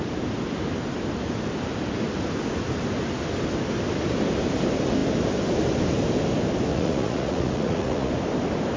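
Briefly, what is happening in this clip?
Ocean surf.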